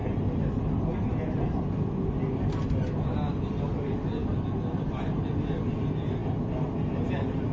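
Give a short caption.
Steady low rumble of an MRT metro train running along elevated track, heard from inside the front car.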